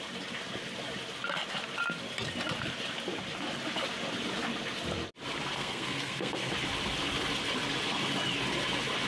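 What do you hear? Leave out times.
Steady hissing of sauce sizzling in a wok.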